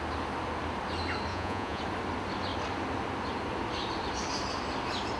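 Small birds chirping now and then, short high calls scattered over a steady outdoor background hum.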